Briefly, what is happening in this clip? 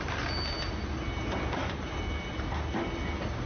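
Forklift engine running steadily under a continuous rumble, with scattered metallic knocks and clatter, as crated glass is loaded into a shipping container.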